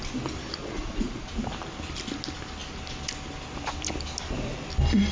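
Close-up chewing of a mouthful of soft, buttery mashed potato, with faint scattered clicks from the fork. A short burst of voice comes near the end.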